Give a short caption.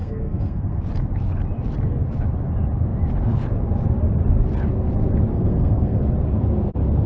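Wind and handling rumble on a dog-mounted action camera as the dog runs across grass.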